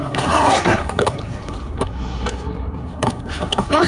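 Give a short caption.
Skateboard wheels rolling and scrubbing on smooth concrete as the rider pivots the board back and forth in 180 power slides, with scattered clacks and scuffs.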